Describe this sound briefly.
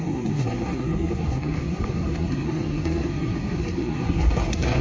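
Cabin noise inside a Boeing 787-8 Dreamliner taxiing after landing: a steady hum with a low rumble and a steady tone throughout.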